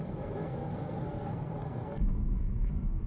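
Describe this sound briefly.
Road and tyre noise of a Tesla driving itself on FSD Beta: a steady rumble with no engine sound.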